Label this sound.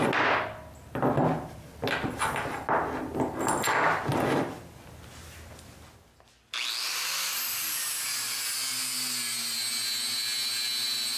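belt sander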